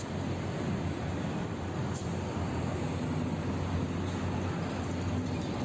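Road traffic: concrete mixer trucks and motor scooters driving past, a loud, steady rush of engine and tyre noise.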